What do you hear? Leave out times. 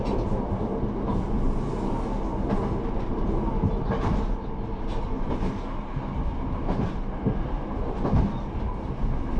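Underfloor diesel engine of an express diesel railcar running steadily under way, with the wheels rumbling on the rails and occasional clacks over rail joints.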